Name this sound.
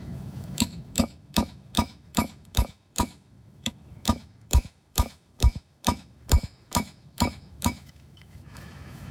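hammer tapping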